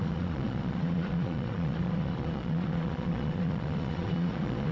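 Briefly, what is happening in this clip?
John Deere 2066 combine harvester running steadily while harvesting, its diesel engine and threshing machinery making a constant low drone with a thin, steady high whine over it.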